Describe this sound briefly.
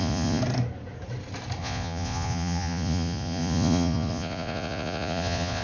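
Belt-driven wood lathe spinning a large wooden disc while a hand-held gouge cuts into its face: a steady scraping hiss from the tool over the low hum of the electric motor. The cutting noise drops out briefly a few times.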